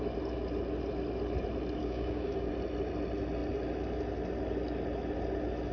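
Steady machine hum with a couple of held tones and a faint hiss, unchanging throughout.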